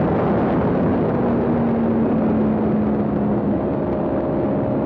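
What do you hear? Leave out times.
Yamaha R1 superbike's inline-four engine at racing speed on a track lap, mixed with heavy wind rush over the camera microphone.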